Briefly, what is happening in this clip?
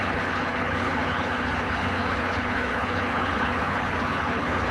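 Diesel train engine running with a steady, even drone.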